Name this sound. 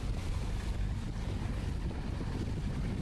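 wind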